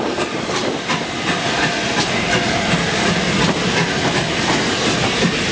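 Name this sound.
steam locomotive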